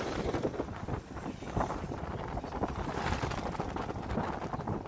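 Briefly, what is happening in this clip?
Wind buffeting the microphone of a phone filming from a moving Chevrolet Colorado pickup, a rough, fluttering rush over the vehicle's steady road and engine rumble.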